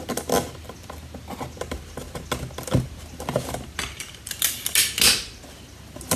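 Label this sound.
paper rustling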